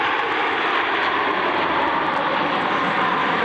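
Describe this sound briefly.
Airplane engine noise, loud and steady throughout, from an aircraft flying at an air show.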